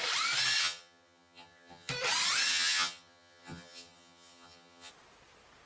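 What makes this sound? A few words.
impact driver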